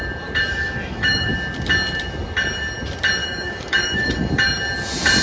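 MBTA commuter rail train approaching with its warning bell ringing steadily, about three strikes every two seconds, over the low rumble of the train. A hiss joins near the end.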